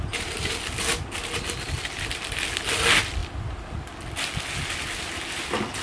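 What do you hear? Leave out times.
Plastic packaging crinkling and rustling as blender parts are handled and unwrapped.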